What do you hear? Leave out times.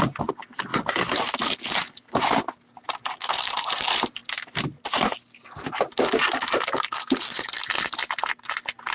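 A trading-card box and its packaging being opened and handled by hand: irregular tearing, scraping and crinkling of cardboard and wrapping, in quick spurts with short pauses.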